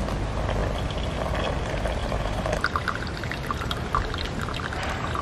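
Water poured from a small metal kettle into a paper-filter pour-over coffee dripper, a steady pour lasting about three seconds, followed by light dripping.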